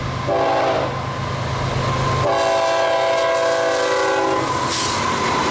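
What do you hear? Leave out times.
A BNSF freight locomotive's multi-note air horn sounds a grade-crossing signal.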